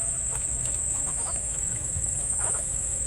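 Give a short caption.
Steady high-pitched trilling of insects, likely crickets.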